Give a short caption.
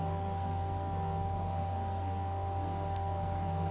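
Steady low hum with a few faint steady tones and hiss: the background noise of a voice-over recording.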